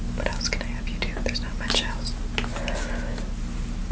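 A woman whispering softly.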